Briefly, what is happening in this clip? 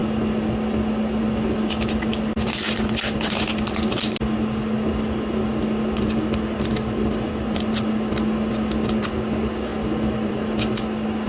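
Plastic wrapping and paper handled by hand.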